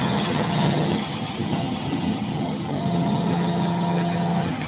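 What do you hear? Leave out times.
Jet ski engine running hard and revving, its note surging and easing off several times as it turns, with the hiss of thrown-up spray at the loudest moments.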